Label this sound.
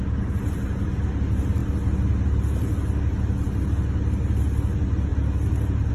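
background hum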